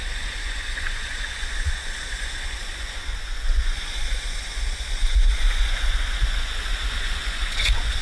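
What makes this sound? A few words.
wind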